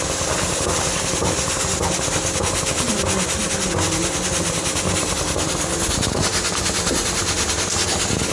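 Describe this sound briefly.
Soup boiling in a stainless-steel pot on a gas burner: a steady hiss with scattered small pops and knocks.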